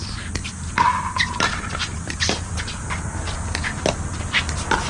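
Pickleball rally: paddles hitting a plastic pickleball, a string of sharp pocks roughly a second apart, the loudest about a second in with a short ring. Players' shoes shuffle on the hard court between hits.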